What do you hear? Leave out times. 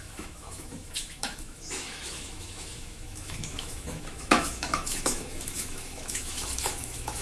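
Metal spoons clinking and scraping against small bowls as two people eat.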